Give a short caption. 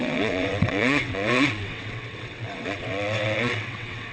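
KTM dirt bike engine revving hard, its pitch climbing in repeated sweeps and dropping back between them as the rider accelerates and shifts. A few sharp knocks and clatter come from the bike over rough ground.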